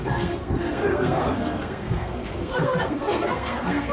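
Indistinct talking and chatter from a roomful of people, recorded on a phone in a large hall.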